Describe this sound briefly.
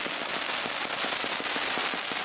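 Firework cake shooting glittering, crackling comets: a dense, continuous crackle of many tiny rapid pops from the burning comet tails.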